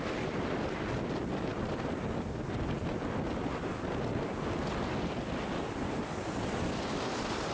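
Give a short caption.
Steady rushing wind noise buffeting the microphone, mixed with the distant roar of a small jet aircraft flying aerobatics overhead.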